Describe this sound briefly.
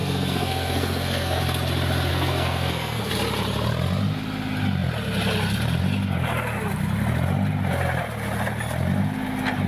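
John Deere tractor's diesel engine running under heavy load as its cage wheels churn through deep paddy-field mud.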